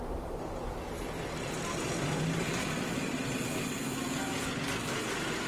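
Steady city traffic noise: a busy road with cars and trucks passing.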